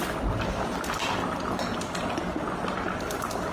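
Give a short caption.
A pot of yam porridge simmering on the stove: a steady bubbling hiss with scattered small clicks and pops.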